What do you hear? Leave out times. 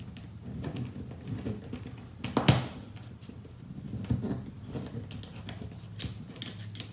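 A rifle mount clamp being handled and positioned on a rigid MOLLE panel: scattered clicks and light knocks.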